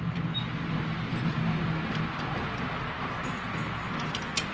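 Steady low hum and rushing background noise, with a cluster of sharp metallic clicks near the end as a car power window regulator's steel rail and cable are handled.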